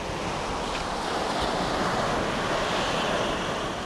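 Steady rushing noise of surf and wind buffeting the microphone.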